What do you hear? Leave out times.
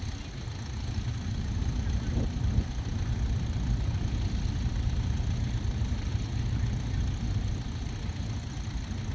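Ferguson tractor engine running steadily as it pulls a mounted plough through the soil.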